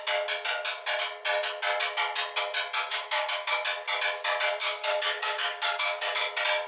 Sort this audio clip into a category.
Sound effects > Human sounds and actions